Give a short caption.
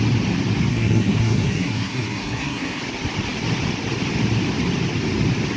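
Heavy rain driven by strong, gusty wind, with gusts buffeting the microphone in a deep rumble under the hiss of the rain.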